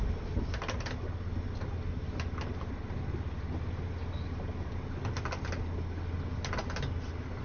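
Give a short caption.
A boat's engine running at low speed with a steady low hum.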